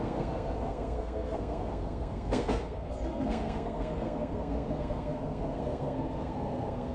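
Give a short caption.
Kyoto subway train running between stations, heard from inside the carriage: a steady, loud low rumble of wheels on rail, with a few brief sharp clicks and rattles.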